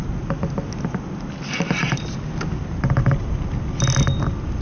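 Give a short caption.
Spinning reel being cranked while fighting a hooked fish, its gears whirring and clicking, with three short louder bursts.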